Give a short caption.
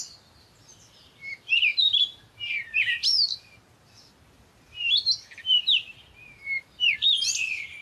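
Songbirds singing.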